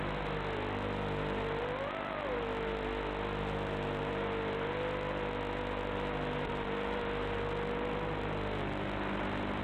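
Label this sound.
drone motors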